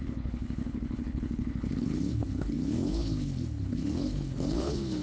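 Aprilia RS 457's parallel-twin engine idling just after starting, then revved up and down a few times in the second half. It is breathing through an aftermarket carbon slip-on silencer held onto the de-cat link pipe by hand.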